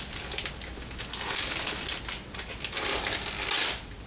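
Wrapping paper and a gift bag rustling and crinkling as a Christmas present is unwrapped, with one louder rustle near the end.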